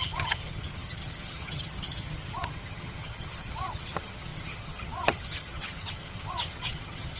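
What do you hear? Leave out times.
Insects droning on one steady high note.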